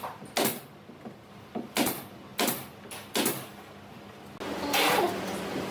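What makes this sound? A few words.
power tool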